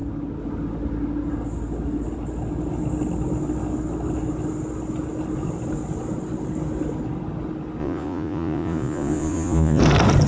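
Car driving on a paved road, heard from inside: a steady rumble of engine and tyres. About nine and a half seconds in, a loud, brief thump as the car and camera are jolted.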